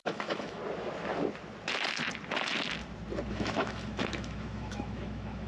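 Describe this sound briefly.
A pick digging into stony ground.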